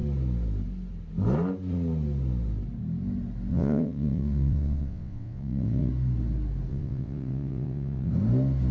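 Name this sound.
truck exhaust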